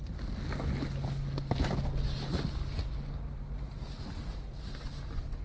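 Rummaging through wet trash in a dumpster: rustling and short knocks of items being handled, busiest about a half to two and a half seconds in, over a steady low hum.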